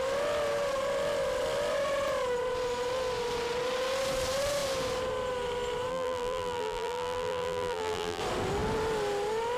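ZMR250 racing quadcopter's brushless motors and propellers whining, heard close through the quad's own onboard camera. The high whine wavers with the throttle, sagging in pitch about eight and a half seconds in and climbing back.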